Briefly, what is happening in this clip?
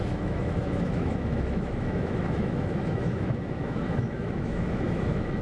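Scania K94UB bus heard from inside while under way: the 9-litre six-cylinder Scania DC9 diesel and road noise.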